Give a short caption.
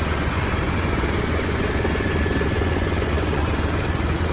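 Helicopter engine and rotor noise heard from inside the cabin in flight: a loud, steady, deep drone that does not change.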